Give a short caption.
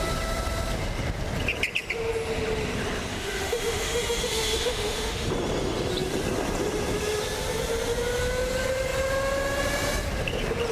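Electric indoor go-kart's motor whining at speed on a lap, its pitch climbing slowly along the straights and dropping back when the throttle comes off for the corners.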